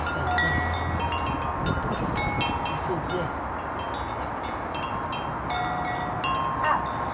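Wind chime ringing in the breeze: several different notes struck at random moments, each ringing on briefly, with no regular rhythm.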